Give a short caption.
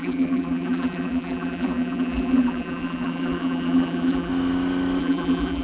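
Triumph Tiger 800 XCx's three-cylinder engine running under way on a dirt road.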